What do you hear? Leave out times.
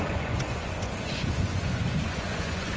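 A stock Jeep Liberty's engine runs steadily as the SUV drives into shallow muddy water.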